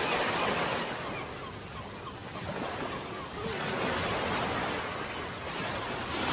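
Gentle sea surf and wind on a sandy beach: a soft rushing noise that swells and fades a few times.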